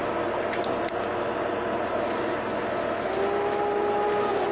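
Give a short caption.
A camcorder being picked up and moved, with scattered light clicks and knocks of handling over a steady background hum.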